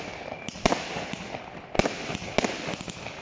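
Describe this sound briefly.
Fireworks going off.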